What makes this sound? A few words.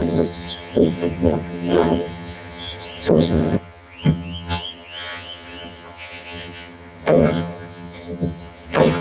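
knocking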